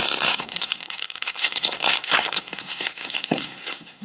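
Foil booster-pack wrapper crinkling and tearing as it is opened by hand and the cards are pulled out, in a dense run of irregular rustles that thins out and fades near the end.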